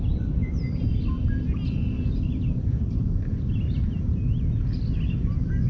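Several birds chirping with short, quick calls that bend up and down, scattered across the whole stretch, over a steady low rumble.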